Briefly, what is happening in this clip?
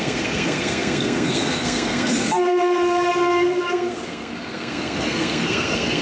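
Express train hauled by a WAP7 electric locomotive running through the station at speed: a steady rush of wheels and coaches on the rails.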